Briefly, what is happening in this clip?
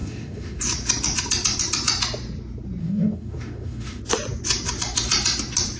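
A pit bull puppy's toenails clicking on a hard floor as it walks, in two quick runs of clicks.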